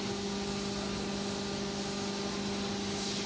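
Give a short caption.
Hydraulic scrap baling press running: the power pack's steady hum with an even hiss of oil flow as the cylinder swings the hinged lid down over the scrap.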